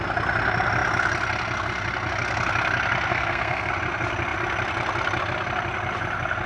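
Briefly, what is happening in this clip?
Diesel-hauled train passing at low speed.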